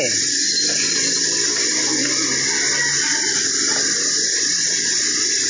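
Steady outdoor background hiss, strongest high up, with no distinct event in it; a voice says one short word at the very start.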